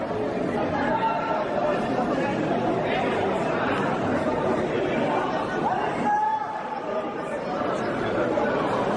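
Continuous hubbub of many people talking and calling out at once, echoing in a large sports hall.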